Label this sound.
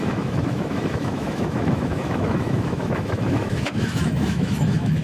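train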